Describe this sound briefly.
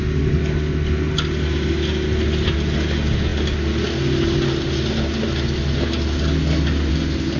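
Compact tracked diesel machine engine running steadily, with a few faint clicks and clanks of metal parts over it.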